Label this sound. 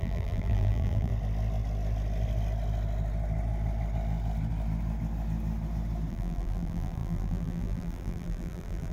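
car engine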